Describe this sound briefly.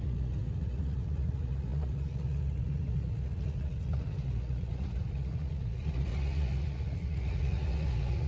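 The Cessna 402's twin piston engines, heard from inside the cabin, running at low power while the plane taxies after landing: a steady loud drone.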